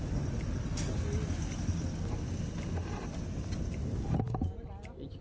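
A motor vehicle engine running close by, a steady low rumble, with voices faint behind it. The rumble drops away sharply near the end.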